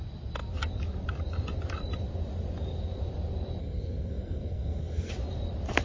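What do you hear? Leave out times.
Footsteps crunching on dry leaf litter.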